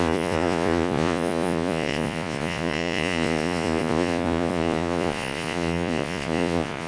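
Wind rushing over the microphone of a car-mounted camera, over the engine and tyre noise of a car driving at speed.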